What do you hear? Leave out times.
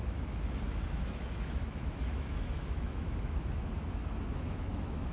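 Wind blowing on the microphone as a steady low rumble, over an even outdoor hiss of road traffic.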